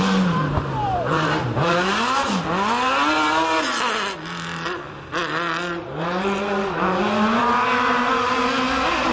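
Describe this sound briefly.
Piaggio Ape three-wheeler's small engine running hard at high revs up the hill-climb course, loud and continuous.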